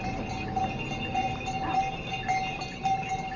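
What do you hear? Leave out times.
Pony's hooves clip-clopping on a stone mountain path.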